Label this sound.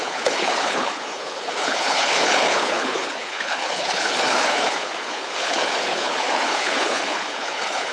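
lake waves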